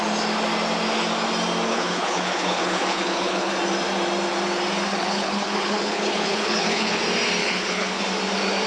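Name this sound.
jet engine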